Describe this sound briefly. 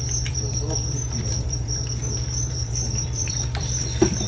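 Feeder crickets chirping: a continuous, slightly wavering high trill, over a low steady hum.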